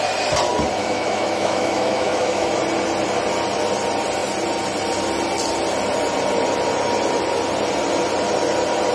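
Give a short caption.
A Dyson ball upright vacuum cleaner running on a carpet, picking up spilled powder.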